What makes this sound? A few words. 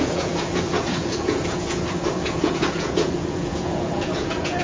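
knife chopping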